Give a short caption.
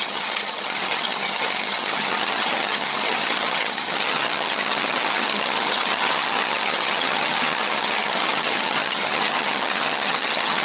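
Hail shower coming down on grass and foliage.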